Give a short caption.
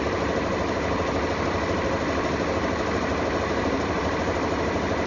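Kirloskar belt-driven reciprocating ammonia refrigeration compressor running steadily, a loud continuous mechanical hum and clatter.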